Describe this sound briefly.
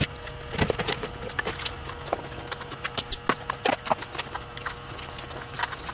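Irregular small clicks, taps and rustles of hands handling wires, a wiring harness and small tools on a workbench, over a faint steady hum.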